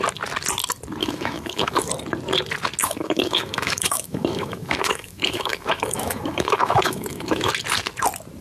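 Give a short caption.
Close-miked chewing of soft gummy candies.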